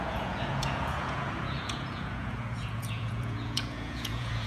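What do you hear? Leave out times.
Chewing, lip-smacking and finger-licking clicks from a man eating spicy fried chicken wings with his fingers.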